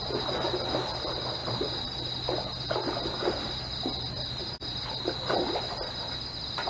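Night insects trilling in a steady, high, rapidly pulsing chorus. Under it come scattered short, soft noises and a faint low hum.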